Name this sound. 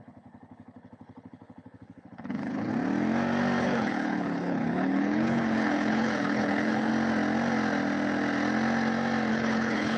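ATV engine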